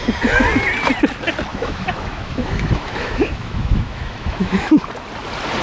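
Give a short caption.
Small waves washing on the sand with wind on the microphone, and a few short grunts from pigs nosing at an inflatable dinghy.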